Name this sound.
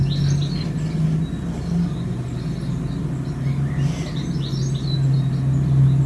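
birdsong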